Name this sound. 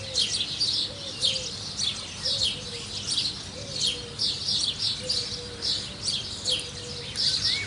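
birds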